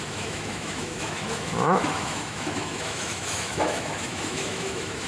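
Steady background hiss of room noise, broken by one short spoken word about one and a half seconds in and a faint, brief pitched sound about three and a half seconds in.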